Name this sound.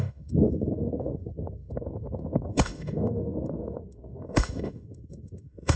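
handgun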